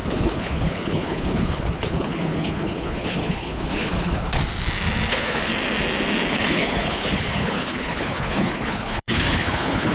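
Wind rushing over an action camera's microphone and tyre rumble from a mountain bike rolling fast over paving stones, with a couple of light knocks from bumps. The sound cuts out for an instant near the end.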